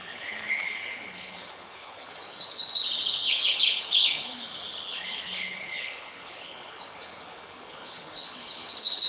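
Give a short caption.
Chaffinch singing.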